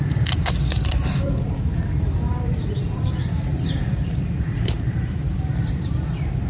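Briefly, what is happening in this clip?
Candy lollipop wrappers crinkling and tearing as they are unwrapped by hand, in several short bursts, over a low steady hum.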